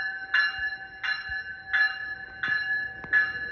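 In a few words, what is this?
train bell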